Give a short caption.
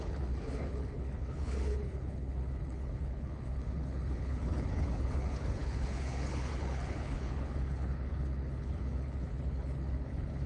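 Steady low rumble of road and engine noise from a vehicle driving along a highway, with a few louder swells as other traffic goes by.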